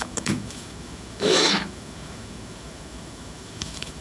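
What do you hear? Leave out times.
Small cosmetics being handled.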